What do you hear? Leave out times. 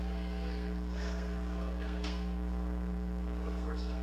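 Steady electrical mains hum in the recording, a constant low drone with a ladder of overtones. A faint, distant voice comes and goes over it.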